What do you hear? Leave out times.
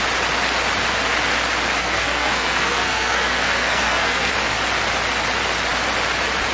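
Steady rain falling on the forest and pattering on the camp tarp overhead.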